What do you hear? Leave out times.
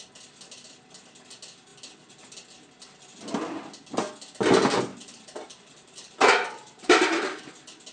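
Loud metal clanks and knocks.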